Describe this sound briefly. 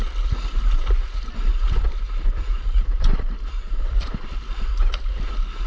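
Wind rumbling over the microphone, with water sloshing and splashing from paddle and oar strokes, and irregular small knocks.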